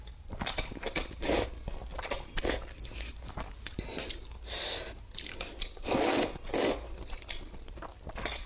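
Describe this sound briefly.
Close-up mouth sounds of eating cup glass noodles in hot and sour broth: repeated wet slurps of the sweet potato noodles and chewing.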